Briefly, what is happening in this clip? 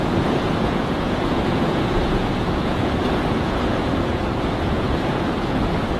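Steady rush of sea water and wind aboard a sailboat under sail, an even wash with no distinct events.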